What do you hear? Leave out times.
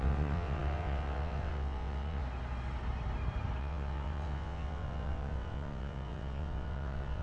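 Diesel engines of earthmoving machinery, a bulldozer and dump trucks, running steadily at work, the engine note rising and falling now and then.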